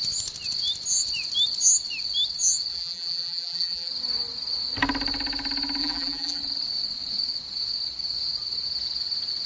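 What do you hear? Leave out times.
Crickets chirring steadily in a meadow, with short high bird chirps scattered over them and a few brief lower-pitched animal calls.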